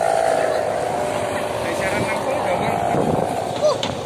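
Outdoor crowd chatter, with a steady droning hum that fades out during the first second.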